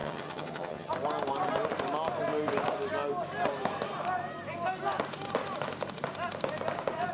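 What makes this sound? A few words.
paintball gun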